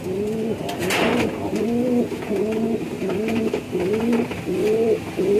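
A male domestic pigeon cooing: a steady series of short, arched coos, about one and a half a second. A single sharp knock sounds about a second in.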